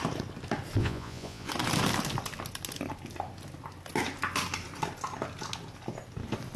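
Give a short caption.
A husky chewing and biting at a rotisserie chicken.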